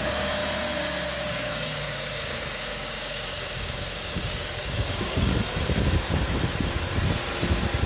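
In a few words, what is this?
car engine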